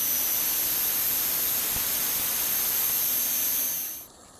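Small Jensen steam turbine on a model live-steam vehicle running at speed: a loud rush of escaping steam with a steady high-pitched whine that creeps slightly upward in pitch, cutting off suddenly about four seconds in.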